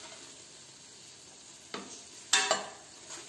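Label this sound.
stirring pot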